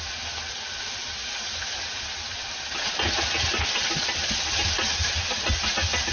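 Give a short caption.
Diced carrots hitting a hot stainless steel saucepan and frying with a steady sizzle.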